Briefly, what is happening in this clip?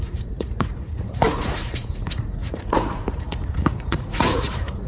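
Tennis rally on a hard court.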